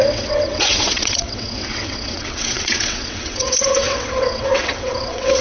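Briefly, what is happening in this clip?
Garden plants being pulled and torn by hand: a few short rustling, tearing bursts of leaves and stems, with quiet gaps between.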